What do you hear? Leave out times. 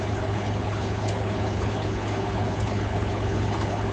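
Steady, even hum of a running household appliance, with a few faint ticks over it.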